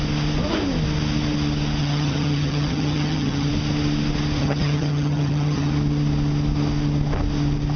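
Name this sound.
jet ski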